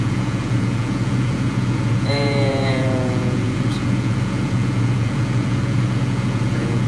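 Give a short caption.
Steady low drone of a fan running.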